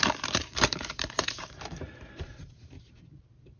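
Foil wrapper of a Donruss Optic basketball card pack being torn open and crinkled: a quick run of crackles that thins out about two seconds in.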